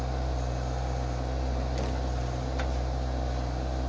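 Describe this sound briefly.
Yanmar compact tractor's diesel engine running steadily, with a few short knocks along the way.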